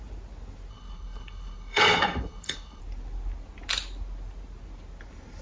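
Handling noise: a sudden knock with a short rustle about one and a half seconds in, then two faint clicks.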